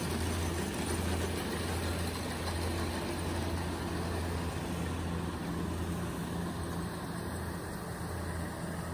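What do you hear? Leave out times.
Kubota combine harvester's diesel engine running steadily under load as it cuts lodged rice, a continuous heavy drone with a low pulse. It pulls through the flattened crop without bogging down.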